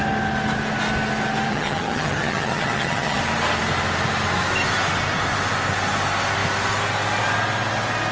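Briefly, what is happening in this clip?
Massey Ferguson 6480 tractor pulling a loaded two-axle potato trailer past.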